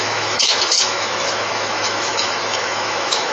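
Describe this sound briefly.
Steady low hiss with a faint low hum from a Nest outdoor security camera's microphone, with a few faint scattered clicks and ticks.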